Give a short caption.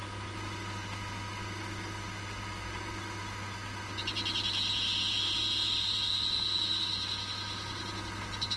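Myford lathe running steadily with its chuck spinning: a steady hum with a slow, regular throb.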